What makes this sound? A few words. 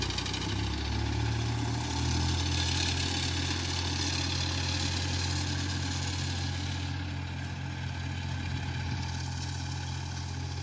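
tractor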